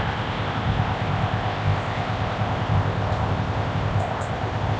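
Steady background hiss with a low hum and a few faint high chirps near the end.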